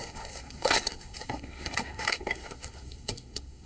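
Plastic blister pack being torn and pried off its cardboard card, crackling and snapping in irregular bursts, with the loudest snap about a second in.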